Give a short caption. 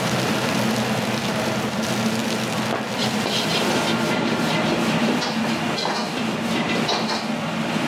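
Fried rice being stir-fried in a wok over a high gas burner.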